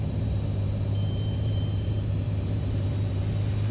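Beechcraft A36 Bonanza's piston engine and propeller heard from inside the cockpit: a steady, low, even drone with no change in pitch, the airplane on approach with its gear down.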